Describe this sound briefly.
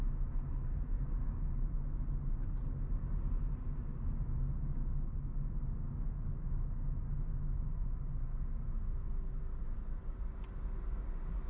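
A car driving through city streets: a steady low rumble of engine and road noise.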